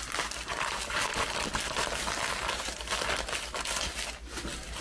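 Thin plastic bag crinkling and rustling as it is cut open with scissors and pulled back by hands in plastic gloves, with irregular sharp crackles.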